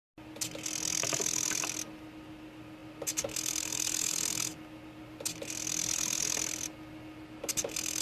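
Slow-motion servo turnout motor for an H0 model railway whirring as it throws the points back and forth, four strokes of a little over a second each, each starting with a click. A steady low hum runs underneath.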